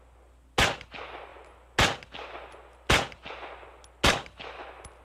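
Semi-automatic pistol fired in slow, steady succession: five shots about a second apart, each followed by a trailing echo.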